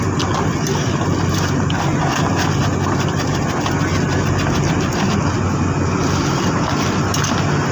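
Steady low mechanical hum in the background, with scattered short clicks of a metal spoon against a bowl while eating, a couple of sharper ones near the end.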